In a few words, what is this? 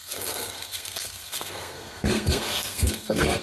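puppy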